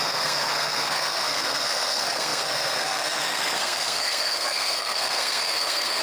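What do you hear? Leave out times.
A long passenger train rolls past close by, hauled by a WDM3A diesel locomotive with an ALCO engine, its coach wheels clattering over the rail joints.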